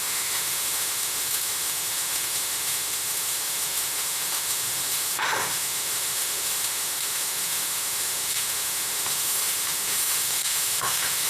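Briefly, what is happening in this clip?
Chicken pieces and onions sizzling hard in hot oil in a frying pan while a wooden spatula stirs them. There are occasional sharp knocks of the spatula against the pan.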